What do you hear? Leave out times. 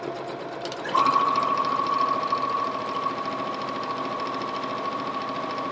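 Janome HD5050 computerized heavy-duty sewing machine stitching through backed vinyl, running steadily.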